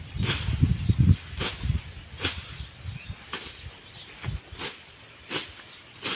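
Grass and dry banana leaves rustling as they are handled, then a steady series of sharp swishes about every three-quarters of a second from a bolo knife slashing through weeds.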